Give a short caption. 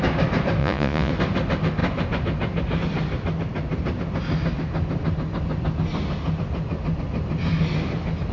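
Puffing Billy NA class narrow-gauge steam locomotive working as it approaches with a train.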